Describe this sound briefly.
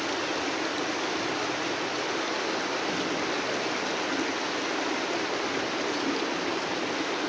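Steady rushing of running water.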